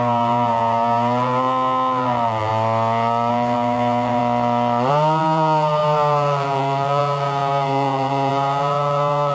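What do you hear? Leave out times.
McCulloch Pro Mac 700 two-stroke chainsaw running hard.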